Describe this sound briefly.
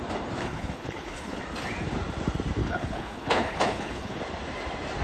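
An R211A subway train pulls into the station on the far track, its wheels rumbling and clicking over the rail joints, growing louder as it nears.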